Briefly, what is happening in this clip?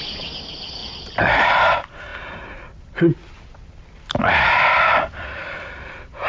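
A man drinking water from a spring in a radio-play sound scene: two long breathy slurps and short gulping swallows between them.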